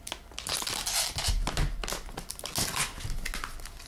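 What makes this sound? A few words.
paper packet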